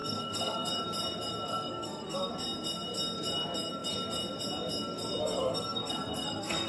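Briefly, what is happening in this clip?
A temple bell struck rapidly and continuously in an even rhythm, ringing on a few steady pitches. Underneath is a murmur of many voices reciting together.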